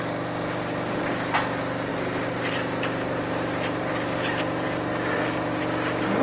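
Steady mechanical drone of a glass lampworking bench in use, with a few faint clicks of tools on glass.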